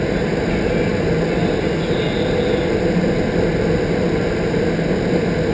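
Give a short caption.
Vertical wind tunnel for indoor skydiving running at flying speed: a steady rush of air through the flight chamber with a steady low fan hum beneath it.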